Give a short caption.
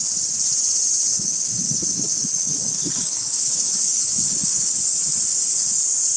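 Insect chorus making a steady, high-pitched drone that runs unbroken.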